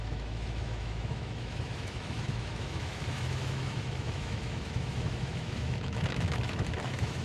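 Heavy rain falling on a moving car's roof and windshield, heard from inside the cabin, over the steady low running of the car and its tyres on the wet road.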